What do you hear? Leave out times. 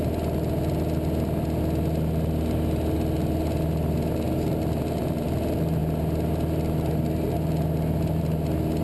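Piper PA-28-181 Archer II's four-cylinder Lycoming O-360 engine and propeller running steadily during the climb after take-off, heard from inside the cockpit.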